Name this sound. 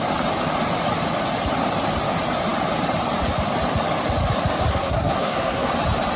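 stream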